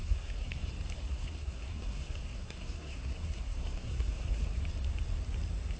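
Wind buffeting the microphone, a steady low rumble, with faint scattered crackling ticks on top.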